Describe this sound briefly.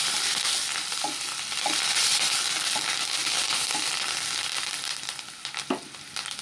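Fried onions with freshly added turmeric and curry leaves sizzling and crackling in hot oil in a kadai, stirred with a wooden spatula.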